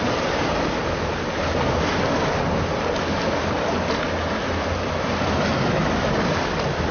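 Rough sea surf washing onto a stony beach: a steady rush of waves that swells up a few times.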